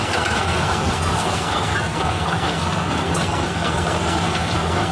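Heavy diesel engines running steadily: a dump truck with its bed raised tipping out a load of dirt, and a bulldozer working close by. There are a few small knocks from soil and clods spilling off the bed near the start.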